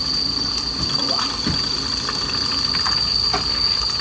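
Portable gas stove burners hissing steadily on a high flame, with a steady high insect trill over them and a few faint ticks.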